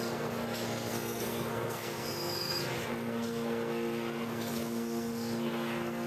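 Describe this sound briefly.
Hydraulic power unit of a 1000-ton Kawasaki hydraulic stamping press running with a steady hum.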